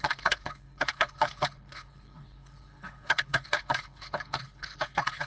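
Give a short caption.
Blue tit pecking at the inside wall of its nest box.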